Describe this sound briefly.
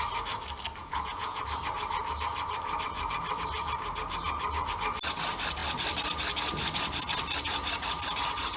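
A strip of abrasive cloth is pulled rapidly back and forth around a small metal pin clamped in a vise, shoe-shine style, making a fast, even rasping rhythm.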